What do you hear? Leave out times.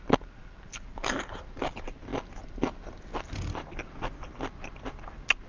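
Close-miked chewing of pig trotters and rice: wet mouth noises, lip smacks and many small clicks.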